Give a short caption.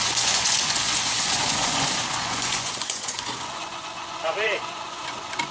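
Suzuki Sierra 4x4 engine running low as it crawls up a slippery bush track, with crackling and scraping of twigs, leaf litter and long grass under the tyres and against the body.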